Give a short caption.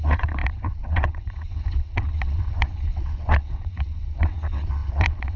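Wind blasting across the microphone of an action camera on a windfoil rig: a heavy, steady rumble broken by constant irregular crackles and buffeting, with water rushing and spraying off the board.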